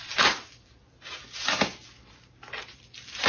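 A dirk's blade cutting through packing tape and wrapping around a bagpipe part: three cutting strokes about a second and a half apart, each building to a sharp rip.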